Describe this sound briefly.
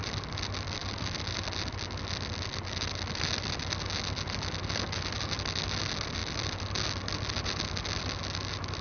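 Steady running noise of a vehicle driving on a gravel dirt road: tyre and wind noise over a low engine hum, with small rattles and ticks throughout.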